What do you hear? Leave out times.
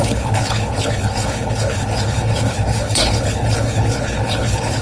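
A spoon stirring a thick, milky rice mixture in an aluminium pot, scraping and rubbing steadily. A handful of sharp clicks, about five, come spread through the stirring as the spoon knocks against the pot.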